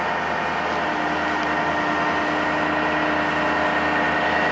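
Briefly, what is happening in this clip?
Bucket truck's 6.0-litre diesel engine running steadily to power the boom hydraulics while the bucket is lowered, with a steady whine over the engine note.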